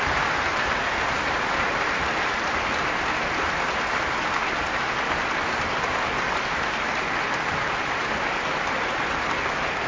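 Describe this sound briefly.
A large concert audience applauding: dense, steady clapping that eases slightly in the later part.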